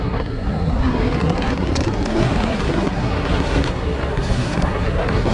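Wind rushing and buffeting over the onboard GoPro microphone of an FX-79 Buffalo flying wing in flight, a loud, steady rush.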